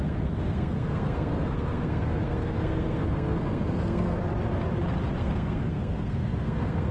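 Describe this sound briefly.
On-board sound of a historic single-seater racing car at speed: the engine note climbs in pitch through the revs again and again and drops back at each gear change or braking point. Heavy wind and road rush on the car-mounted microphone runs under it.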